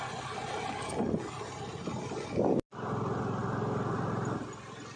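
Steady engine and road noise from a moving road vehicle. About halfway through, the sound cuts out for an instant at an edit and comes back as a steadier engine hum that eases off near the end.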